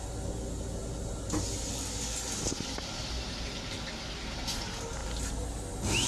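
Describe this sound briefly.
Sink faucet in an M7 railcar restroom running with a splashing hiss.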